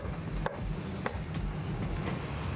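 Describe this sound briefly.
Catering high-loader truck running steadily as its body lifts up to the aircraft door, a low mechanical drone.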